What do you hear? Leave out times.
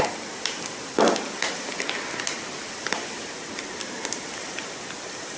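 Plastic piping bags and slime being handled, making scattered crinkles and crackles.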